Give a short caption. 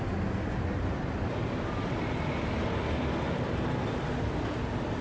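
Steady aircraft engine noise with an even low hum.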